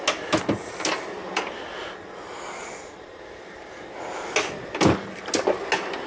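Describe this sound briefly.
Metal drawers of a Mac Tools tool box being shut and pulled open, with tools knocking inside.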